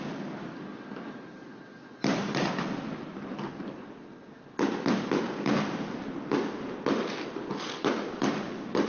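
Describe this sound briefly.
Fireworks shells bursting in the sky.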